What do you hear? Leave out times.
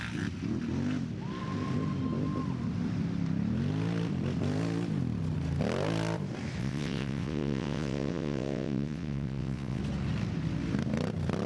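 Racing quad (ATV) engines revving hard and dropping off, pitch rising and falling with the throttle, as the quads ride one after another through rutted sand and dirt.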